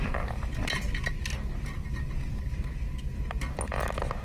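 Steady low rumble of the fishing boat's engine, with scattered clicks and light knocks over it.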